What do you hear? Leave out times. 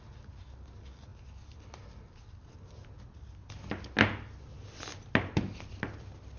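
Fabric tube with plastic beads inside being handled as overhand knots are tied and pulled tight: scattered rustles and sharp taps of the beads, with quiet gaps between.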